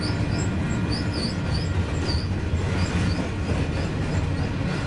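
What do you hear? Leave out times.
Double-stack container train cars rolling past with a steady rumble of wheels on rail.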